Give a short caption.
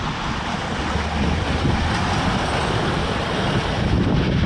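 Wind buffeting the microphone over the rush of water churning in a sailboat's wake as it runs fast through open-sea waves.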